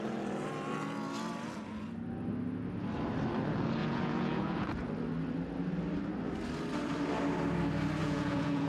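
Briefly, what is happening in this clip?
GT race car engines revving as the cars pass, their pitch rising and falling with acceleration and braking, the sound swelling and fading several times.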